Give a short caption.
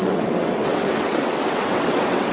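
Surf washing steadily, with wind buffeting the microphone.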